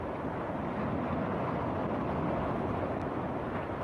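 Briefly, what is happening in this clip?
Fast-flowing muddy river churning and splashing against a rocky bank.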